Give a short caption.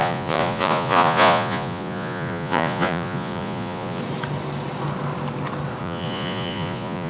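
A steady low hum with a few sharp knocks and taps.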